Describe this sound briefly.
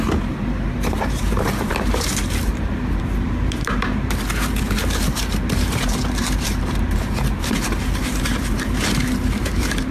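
Clicks, knocks and light rustling from handling a handheld plastic fetal Doppler and its probe in a cardboard box with foam packing.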